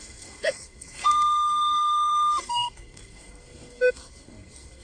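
Minelab Vanquish 540 metal detector sounding one steady high beep for about a second and a half, its target tone over a buried metal object, then a very short blip about four seconds in.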